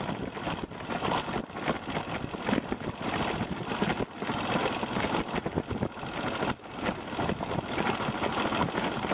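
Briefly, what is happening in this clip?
Yamaha XT250 single-cylinder four-stroke engine running at low speed, with frequent knocks and jolts from the bike rolling over a rough gravel track.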